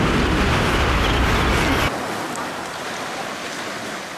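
Loud, steady rushing of wind and surf on the beach, which drops abruptly to a quieter wash of surf about two seconds in.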